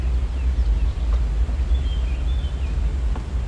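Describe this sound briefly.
Birds calling at a waterhole.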